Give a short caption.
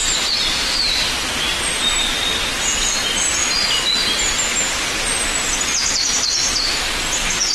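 Small birds chirping and twittering in a quiet, dense chorus of short high calls that overlap throughout, over a faint background hiss.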